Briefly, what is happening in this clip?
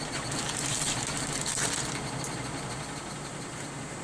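Aluminium foil crinkling and rustling as hands fold it shut around a packet of mushrooms.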